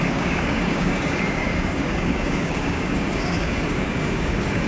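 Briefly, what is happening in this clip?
ChS7 electric locomotive pulling its passenger train out of the station: a steady hum and whine from the locomotive, with the coaches' wheels rolling over the rails.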